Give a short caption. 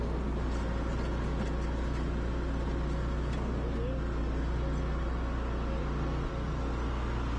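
Toro zero-turn mower's engine running steadily at a constant level.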